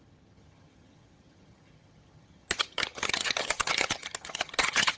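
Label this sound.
candy wrapper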